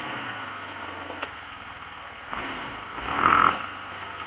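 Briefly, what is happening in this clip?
Adventure motorcycle engine running on a dirt track, its pitch rising and falling with the throttle, with several short, louder surges. Gravel and loose parts clatter beneath it.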